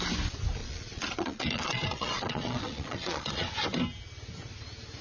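A steady low hum cuts off about half a second in. Then comes a quick run of knocks and clattering, a small plastic boat and its wooden paddle being handled at the water's edge, which dies away about four seconds in.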